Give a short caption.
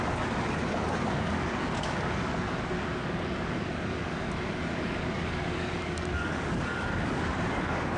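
Steady road traffic noise.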